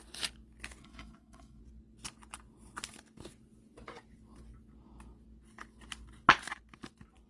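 Sports trading card being handled and slid into a clear plastic holder: faint scrapes, rustles and small clicks of card on plastic, with one sharper snap near the end as the case is closed.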